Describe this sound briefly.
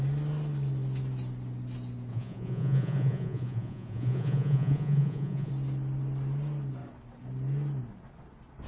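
Sports car engine revving close by. It comes in bursts.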